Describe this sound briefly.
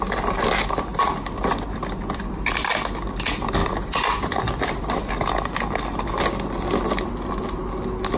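Gift-wrapping paper crinkling and rustling as it is folded and pressed around a box, with scattered sharp crackles.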